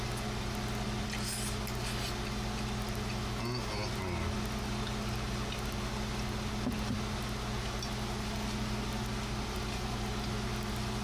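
A steady low mechanical hum of several even tones throughout. A brief rustle comes about a second in, a faint murmur about three and a half seconds in, and a single sharp click about six and a half seconds in.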